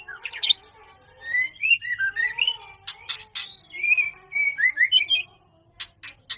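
White-rumped shama singing: varied whistled phrases that rise and fall in pitch, interspersed with sharp clicks, with a short lull about five and a half seconds in.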